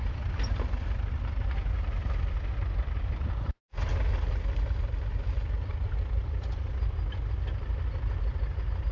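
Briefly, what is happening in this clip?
1968 International Harvester B275's 2.3-litre four-cylinder diesel engine running steadily under load, pulling a two-furrow trailed plough.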